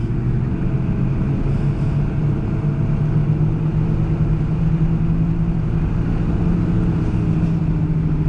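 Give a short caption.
Snowmobile engine running under way along a trail.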